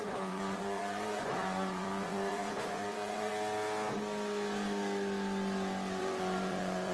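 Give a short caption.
First-generation MV Agusta F4 750's inline-four engine, revved while the bike stands on a rear stand.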